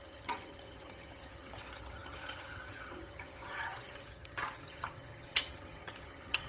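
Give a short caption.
Metal spatula tapping and scraping on a tawa as a roti is pressed and turned, giving a handful of sharp clicks.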